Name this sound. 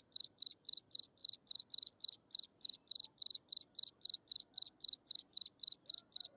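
insect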